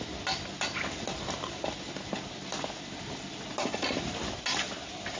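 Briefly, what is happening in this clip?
A metal spoon clinking and scraping against a metal pot as whole tilapia are turned in a seasoning marinade: irregular light clicks and taps.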